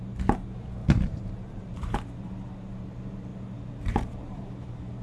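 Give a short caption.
Kitchen knife chopping through sausages and striking a wooden cutting board.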